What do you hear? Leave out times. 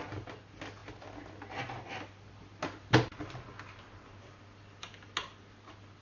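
Irregular plastic clicks and knocks as the clear visor is fitted back onto an LS2 modular motorcycle helmet and pressed into its side pivot mechanism.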